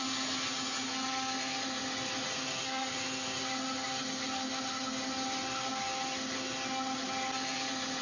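A 3D CNC router's spindle running steadily with a constant hum, its bit carving a relief into wood. It cuts off abruptly at the very end.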